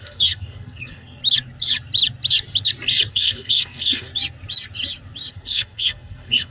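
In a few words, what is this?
falcon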